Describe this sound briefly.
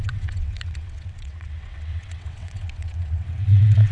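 Skis running through deep powder snow, a hiss that swells and fades, with wind buffeting the action-camera microphone and scattered knocks from the camera mount.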